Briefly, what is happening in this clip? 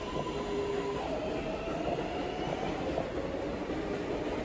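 New York City Subway R188 train accelerating away from an elevated station. Its electric traction motors whine in several steady tones.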